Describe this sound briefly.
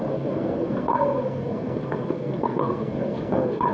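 A pickleball rally.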